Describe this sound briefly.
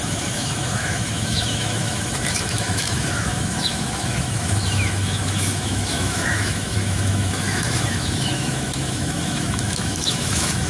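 Sugar cane being bitten and chewed, giving scattered sharp cracks and crunches over a steady low rumble, with a few short high chirps.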